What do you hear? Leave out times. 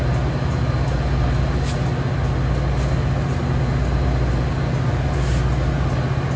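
Metra commuter train of bilevel coaches slowing at the platform.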